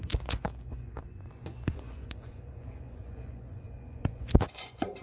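Handling noise from a phone held close in the hand: scattered clicks and rubbing knocks, with one sharper knock near the end, over a steady low hum.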